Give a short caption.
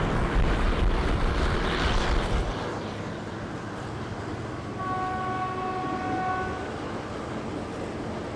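Running noise of a moving passenger train.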